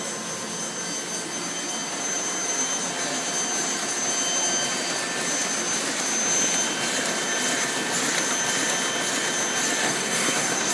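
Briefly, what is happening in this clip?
1982 Heidelberg SORMZ two-colour sheet-fed offset press running a print job.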